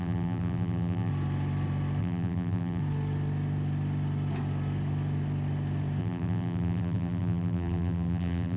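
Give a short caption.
New Holland L250 mini skid steer's 18 hp Onan Performer twin-cylinder gas engine running steadily under throttle as the loader drives and works its bucket.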